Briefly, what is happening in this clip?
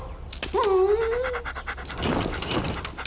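A dog whining and panting.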